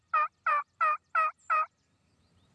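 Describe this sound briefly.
Turkey yelps: three single falling notes.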